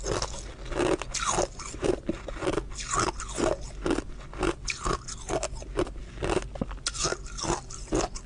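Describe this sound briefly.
Thin sheets of ice being bitten and chewed close to the microphone: a fast, unbroken run of sharp, brittle crunches and cracks as the ice shatters between the teeth.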